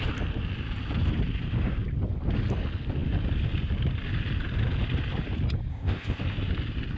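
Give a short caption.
Wind buffeting the microphone of a handlebar-mounted camera on a mountain bike descending a dirt trail at speed, with the rumble of the bike rolling over the ground; the rush dips briefly several times.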